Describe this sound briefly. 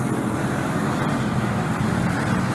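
A field of Bomber-class stock cars racing around an oval, their engines running hard in a loud, steady din.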